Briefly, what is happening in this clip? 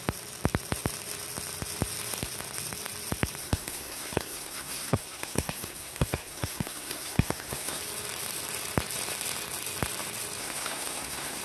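Stick (SMAW) welding arc from an ES1200 inverter welder burning a 3.2 mm electrode.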